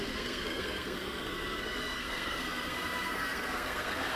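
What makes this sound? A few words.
RC car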